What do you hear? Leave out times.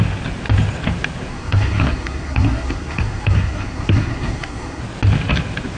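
Aerial fireworks shells bursting: a long string of sharp bangs at uneven intervals.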